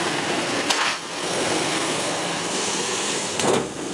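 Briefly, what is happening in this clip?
2008 Toyota Tacoma's 4.0-litre V6 idling steadily with the hood open.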